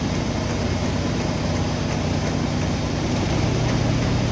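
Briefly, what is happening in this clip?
Engine running steadily at an even pitch.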